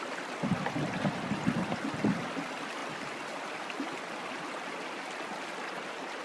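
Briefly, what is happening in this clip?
Shallow river running over stones in a riffle: a steady rushing, babbling of water.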